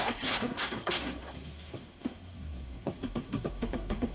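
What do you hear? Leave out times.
Ratchet wrench clicking as it backs out the small screws of an oil burner's sheet-metal cover: a quick run of louder clicks.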